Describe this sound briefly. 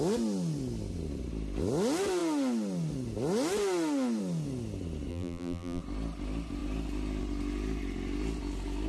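2003–04 Kawasaki ZX-6R 636's inline-four running through a Black Widow aftermarket exhaust, idling and blipped by hand.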